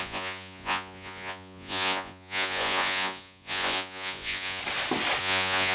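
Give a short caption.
Plastic bubble wrap and packing tape being pulled apart and crinkled by hand while a small package is unwrapped: an irregular run of rustles and sharp crackles.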